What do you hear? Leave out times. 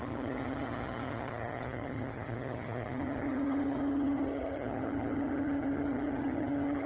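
Bobcat compact track loader's diesel engine running at high, steady working revs while skidding a bundle of logs with its rear grapple, growing louder as it approaches, with a couple of brief dips in pitch.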